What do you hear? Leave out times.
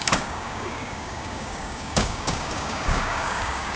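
A handful of sharp clicks and knocks, as of a vehicle door or locker latch being worked, over a steady low rumble of vehicles.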